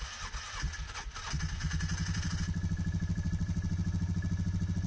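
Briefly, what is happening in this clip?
Carbureted ATV engine being cold-started.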